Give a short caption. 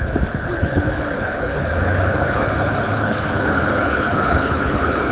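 Road traffic passing along a city street.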